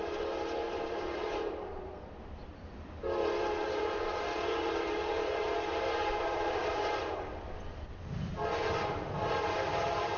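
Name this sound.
train horn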